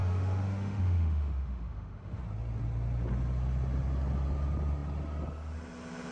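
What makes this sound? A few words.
distributor tester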